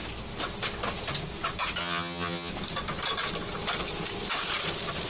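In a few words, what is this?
footsteps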